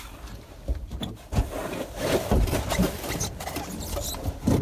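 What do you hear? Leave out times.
Irregular clicks and knocks of someone moving about in the driver's seat inside a parked car's cabin.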